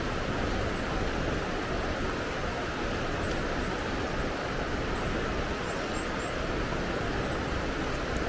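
Steady rushing outdoor ambience with a few faint, short high chirps scattered through it.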